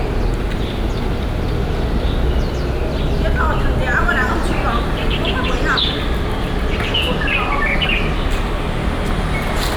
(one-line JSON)
{"title": "Dongyuan St., East Dist., Hsinchu City - The morning street", "date": "2017-09-21 06:10:00", "description": "The morning street, traffic sound, Birds sound, Binaural recordings, Sony PCM D100+ Soundman OKM II", "latitude": "24.80", "longitude": "120.98", "altitude": "29", "timezone": "Asia/Taipei"}